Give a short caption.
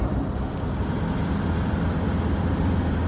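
Engine and road noise inside a moving car's cabin, a steady low drone.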